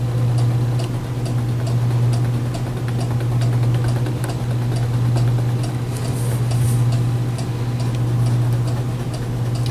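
Crayon strokes on paper, making quick regular ticks a few times a second, over a steady low hum.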